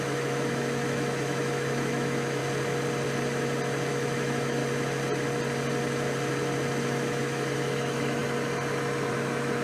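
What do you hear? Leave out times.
Vertical milling machine running with an end mill cutting along the edge of a cast-iron straight edge casting: a steady spindle and motor hum with cutting noise.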